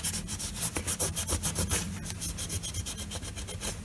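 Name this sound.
cloth rubbing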